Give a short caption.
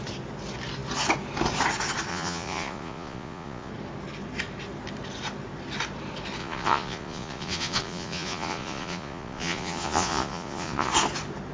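Pages of a hardcover manga book being turned one after another by gloved hands: repeated short paper rustles and flicks.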